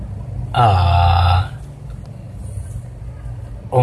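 A man's short held voiced sound, steady in pitch and lasting under a second, about a second in; otherwise only faint low background.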